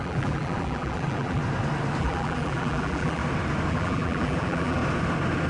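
Steady road noise heard from inside a moving vehicle's cabin: engine and tyre hum with wind, rising slightly near the end.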